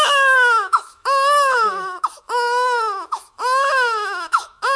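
A high, childlike voice crying in long wails, about five in a row with short breaks, each one falling away in pitch at its end.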